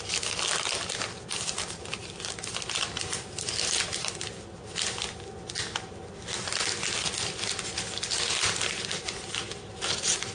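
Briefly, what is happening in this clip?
Plastic wrapper of a 2008 Press Pass basketball card pack being crinkled and torn open by hand, in irregular crackles with a few sharper, louder rips.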